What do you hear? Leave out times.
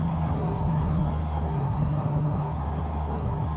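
Twin Garrett TPE331-12 turboprop engines of a Fairchild Swearingen Metroliner, heard from inside the cockpit during the landing rollout.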